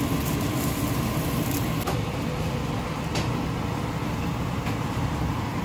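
Gas stove burner flames running steadily under eggplants being charred on the grate, with a few faint clicks.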